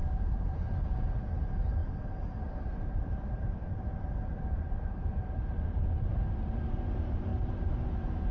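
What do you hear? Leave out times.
Car driving on city streets: a steady low rumble of engine and road noise.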